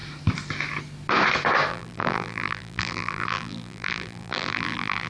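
Spatula scraping thick pastry cream out of a plastic bowl, with several sharp taps of the spatula against the bowl, each followed by a short scrape.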